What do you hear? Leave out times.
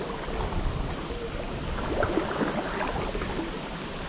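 Shallow stream running over a riffle, a steady rushing of water.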